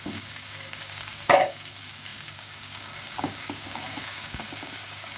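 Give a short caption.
Chopped onion, tomato and aromatics sizzling in mustard oil in a nonstick kadai, stirred with a silicone spatula: a steady frying hiss.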